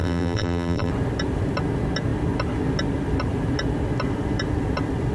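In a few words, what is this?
level crossing bell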